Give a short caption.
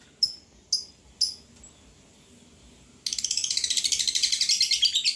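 A small yellow cage bird singing.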